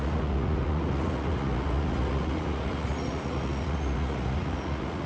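Steady low rumble and hiss of an R68 subway train running on an elevated steel structure some way off, with a few faint high wheel squeals about halfway through.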